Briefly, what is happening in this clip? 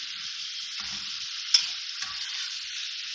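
Raw chicken pieces sizzling steadily in hot oil in a karahi, frying until the meat turns white. A metal spatula scrapes and knocks against the pan now and then as the pieces are stirred.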